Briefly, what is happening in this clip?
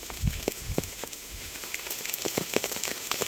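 Steady rain with many individual drops pattering sharply on a surface.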